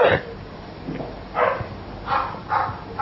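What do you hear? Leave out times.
A man clearing his throat and coughing into a handkerchief.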